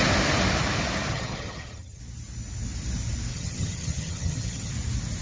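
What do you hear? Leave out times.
Waterfall pouring over an old concrete dam wall: a steady rush of falling water.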